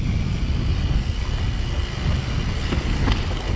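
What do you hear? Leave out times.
Mountain bike riding downhill on a dry dirt trail: steady wind rumble on the microphone over the rolling of knobbly tyres and the rattle of the bike.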